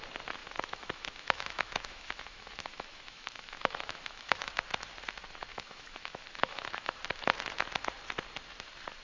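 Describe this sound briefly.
Intro of a vinyl record playing on a turntable: a dense, irregular crackling patter like rain falling on a surface, over a steady low hum.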